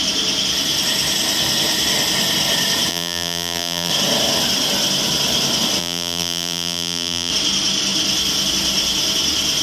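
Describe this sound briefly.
EMCO Turn 340 CNC lathe running a turning cycle: a steady high whine from the running machine with coolant spraying.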